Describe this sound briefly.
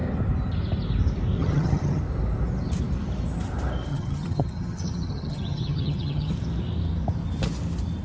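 Outdoor ambience.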